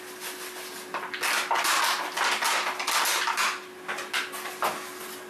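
Paper flour bag rustling and crinkling in a run of noisy scrapes for about three seconds as the last spelt flour is shaken out of it into a stainless steel mixing bowl, then a few shorter rustles as the bag is put down.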